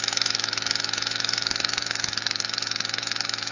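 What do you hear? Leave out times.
Small engine of a hand-held portable drilling rig running steadily at throttle while boring into the soil.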